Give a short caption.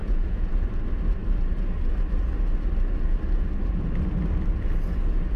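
Steady low rumble of a car's engine and tyres on the road, heard from inside the moving car's cabin.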